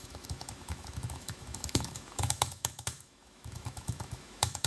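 Keys on the lower rows of an Apple aluminium wireless keyboard tapped rapidly, many quick key clicks with a short pause about three seconds in. These keys are mushy, which the owner believes is from liquid damage.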